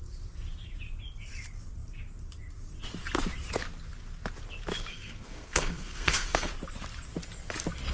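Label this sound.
footsteps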